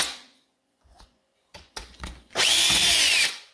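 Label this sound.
power screwdriver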